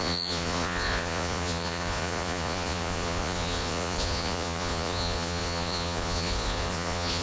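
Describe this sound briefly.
Looped stock nature-ambience track: small birds chirping over and over in high, short calls above a faint steady hiss, with an occasional click.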